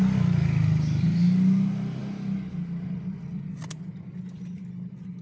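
A motor vehicle's engine passing close by, a low hum loudest in the first two seconds and then slowly fading away. Two short sharp clicks come later, about four seconds in and near the end.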